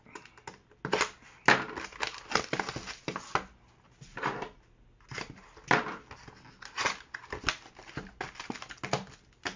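Plastic shrink wrap being picked at, torn and crinkled off a sealed hockey card hobby box, in an irregular run of crackles, scratches and rips.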